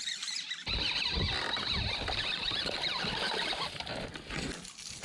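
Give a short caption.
Water splashing as a hooked bass thrashes at the surface beside the boat, with knocks and heavy thumps on the boat.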